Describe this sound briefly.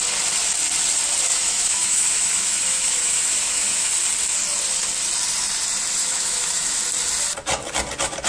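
Smash burger patties sizzling steadily on a hot griddle.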